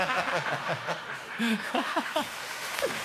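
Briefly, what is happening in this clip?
Studio audience laughing and applauding.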